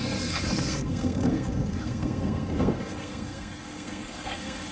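Wind buffeting the microphone over the steady drone of the boat's engine and the water; the wind rumble drops away about three seconds in, leaving the quieter engine hum.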